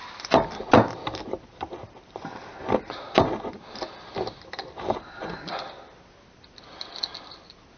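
Sharp knocks on a wooden workbench, two about a second in and two more about three seconds in, followed by lighter clicks and scrapes of small objects being handled on the bench top.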